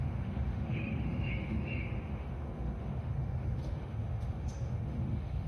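Outdoor ambience of a steady low rumble, with a bird giving a short run of quick chirps between about a half and two seconds in.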